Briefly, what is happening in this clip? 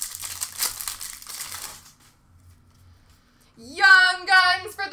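A hockey card box and its foil card packs being torn open by hand: crinkling and tearing wrapper with light clicks and taps of handling.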